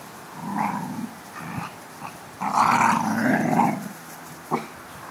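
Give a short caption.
Mother dog and puppies growling in rough play.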